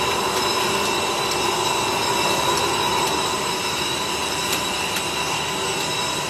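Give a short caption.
Stretch film machine (model 1000-2) running under test: a steady mechanical hum and rush with several steady high whining tones over it.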